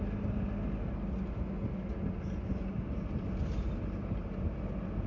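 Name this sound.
bus engine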